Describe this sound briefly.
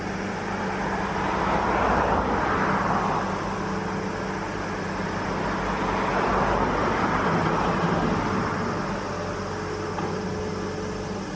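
Steady low drone of heavy diesel machinery on a river work boat.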